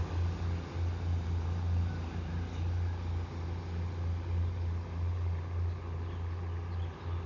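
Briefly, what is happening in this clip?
Diesel multiple-unit commuter train pulling away: a steady low engine drone with wheel and running noise that slowly fades as the train recedes down the track.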